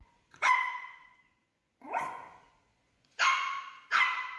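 Shih tzu puppy barking: four short, high-pitched yaps, the last two close together, each trailing off in the room's echo.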